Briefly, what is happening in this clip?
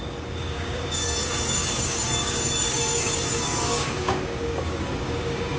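Sliding-table panel saw running, its blade cutting through a pine panel: a steady machine hum.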